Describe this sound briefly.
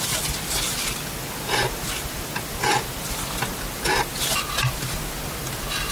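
Skiving knife shaving the edge of a leather piece on a glass plate: irregular scrapes and sharp clicks.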